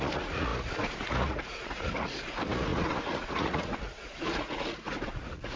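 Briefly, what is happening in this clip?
Mountain bike descending a rough trail at speed: a steady rush of wind on the microphone over the rattle and knocks of tyres and bike on rocks and roots.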